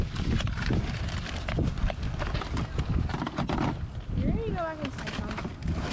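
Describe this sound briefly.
Plastic Sega Genesis game cases clacking and knocking against each other as they are flipped through and pulled from a plastic bin, in a run of irregular clicks.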